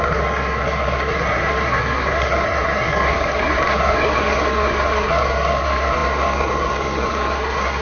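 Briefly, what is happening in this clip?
Kubota B1241 compact tractor's three-cylinder diesel running steadily, driving a side-mounted flail mower cutting grass and weeds, with a steady mechanical whine over the engine.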